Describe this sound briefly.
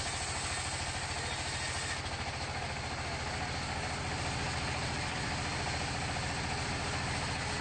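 A sawmill's engine running steadily with a rapid, even chugging, driving a band saw while a mahogany log is pushed through the blade.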